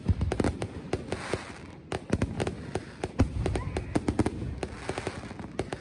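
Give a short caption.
Fireworks display: a dense, continuous run of bangs and crackling from aerial shells bursting overhead, with no pause.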